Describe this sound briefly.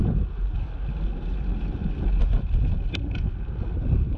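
Wind buffeting the microphone of a camera riding on a moving bicycle, a steady low rumble.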